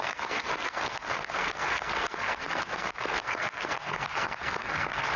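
An audience applauding, many hands clapping together at a steady level.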